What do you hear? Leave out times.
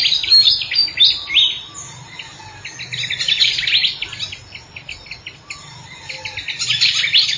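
Birds chirping in repeated bouts of rapid, high twittering.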